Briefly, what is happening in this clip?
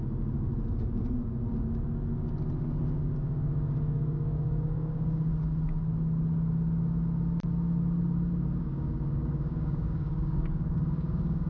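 A 1999 BMW 316i E46's four-cylinder petrol engine, heard from inside the cabin at highway speed along with road and wind noise.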